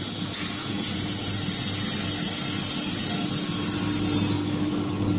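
Automatic CNC wood lathe for wooden handles running with a steady machine hum while its feeder moves a pair of blanks into place; a single click sounds about half a second in.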